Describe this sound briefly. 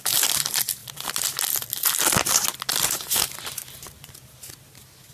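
Trading-card pack wrapper being torn open and crinkled.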